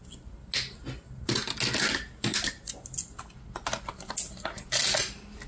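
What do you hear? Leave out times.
Hands handling cash and paper savings-challenge items on a table.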